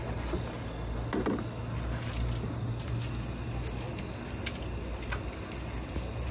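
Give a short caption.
Steady low hum of a 12-volt inline bilge air blower running, pushing fog through perforated drain pipe, with a faint hiss and scattered light ticks.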